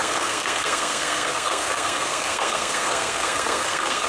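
Chicken wings deep-frying in hot oil in a deep stainless steel pot, a steady sizzle and crackle as they are turned with metal tongs, with one sharp click about halfway through.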